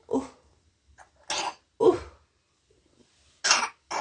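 A person coughing in short, separate bursts, about four times.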